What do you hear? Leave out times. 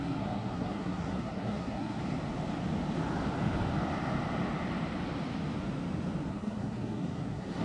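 Ocean surf breaking steadily on the shore, mixed with wind buffeting the microphone.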